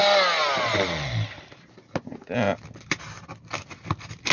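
Rockwell Sonicrafter F30 oscillating multi-tool switched off, its motor whine falling in pitch and dying away over about a second and a half. Then scattered clicks and scrapes as loose splintered wood pieces are handled, with a louder scrape near the end.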